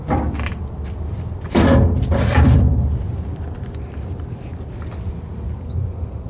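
Steel door and racks of an offset cabinet smoker creaking and clanking as ribs are loaded. There are two loud metal clanks about one and a half and two and a half seconds in, and lighter knocks near the end.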